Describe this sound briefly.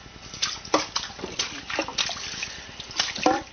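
Bathwater splashing and sloshing in irregular splashes as a baby is bathed and slaps at the water.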